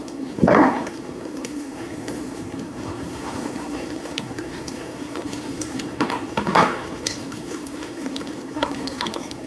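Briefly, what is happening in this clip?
Baby monkeys eating jackfruit on a table.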